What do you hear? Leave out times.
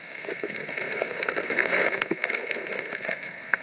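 Hatchling red-footed tortoise feeding among leafy greens and moss in a plastic tub: scattered small clicks.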